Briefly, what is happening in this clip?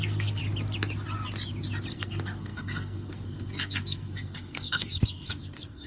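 Young chickens clucking and peeping as they feed, with many sharp taps of beaks pecking.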